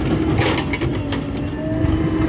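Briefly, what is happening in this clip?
Diesel engine running steadily at a low, even hum.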